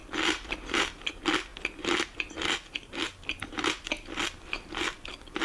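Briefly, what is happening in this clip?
Close-miked crunching and chewing of a crisp cheese cracker made with kakinotane rice crackers, rapid crunchy chews all through.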